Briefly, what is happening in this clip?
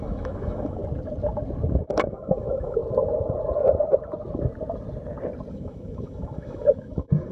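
Muffled underwater sound of a swimming pool picked up by a submerged camera: bubbles gurgling and surging as swimmers move.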